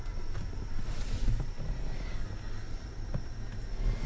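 Rumbling handling noise with a few faint ticks and a soft rustle about a second in, as a dash cam is fitted and pressed into place on a car windshield.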